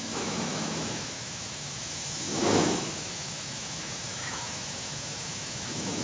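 Steady background hiss of the studio recording during a pause in talk, with one brief louder swell of breathy noise a little before the middle.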